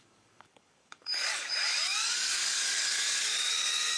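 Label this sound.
power tool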